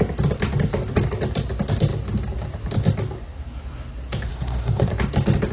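Typing on a computer keyboard: quick runs of keystrokes, with a lull of about a second a little past the middle before the typing picks up again.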